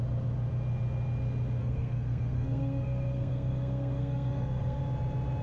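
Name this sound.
truck engine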